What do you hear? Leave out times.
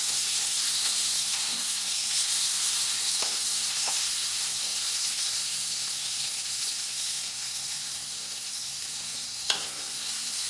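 Chopped shallots, garlic, tomato and chili frying in hot oil in a steel wok.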